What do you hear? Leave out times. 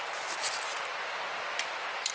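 Small campfire of partly green twigs crackling.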